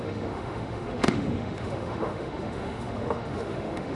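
A sharp slap on the mat about a second in, the sound of an aikido breakfall as the partner is thrown, followed by a few fainter knocks, over the background talk of an audience in a hall.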